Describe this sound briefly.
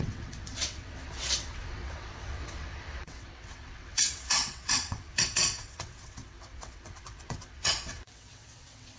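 Kimchi fried rice sizzling loudly as it is stir-fried in a hot nonstick frying pan, an even frying hiss.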